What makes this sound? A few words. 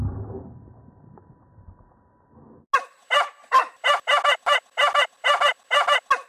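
dog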